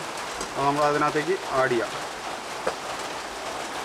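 A voice speaking one short phrase over a steady background hiss, with a couple of faint clicks.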